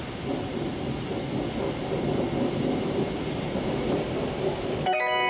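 High-pressure wash water spraying against a semi truck's cab and windshield, heard from inside the cab as a steady rushing noise. A brief steady tone with several pitches sounds near the end.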